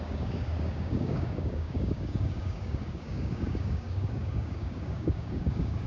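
Wind buffeting the microphone: an unsteady low rumble that rises and falls throughout.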